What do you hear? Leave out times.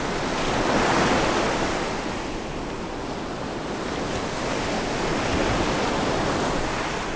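Sea waves breaking on a beach.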